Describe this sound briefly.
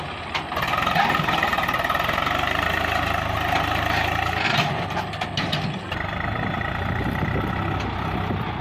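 Swaraj 744 FE tractor's three-cylinder diesel engine running under load, towing a heavily loaded two-wheeled trolley. The engine note stays steady but shifts up and down in pitch several times as the tractor pulls.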